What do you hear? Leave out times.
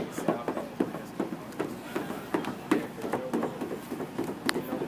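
Indistinct voices talking in the background throughout, with a few sharp clicks among them.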